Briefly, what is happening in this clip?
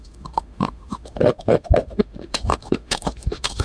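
Close-miked biting and chewing of hard edible clay 'slate' sticks: rapid runs of sharp, crisp crunches that come in bouts with brief lulls between.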